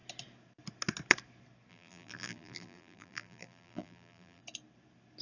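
Typing on a computer keyboard: faint, scattered keystroke clicks in irregular clusters.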